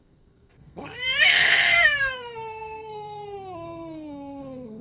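Cat yowling: one long drawn-out call that swells loud about a second in, then slowly falls in pitch over some three seconds.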